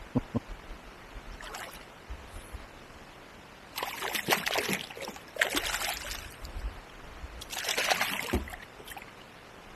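Kayak paddle dipping and splashing in lake water, three strokes about two seconds apart, with a couple of light knocks about half a second in.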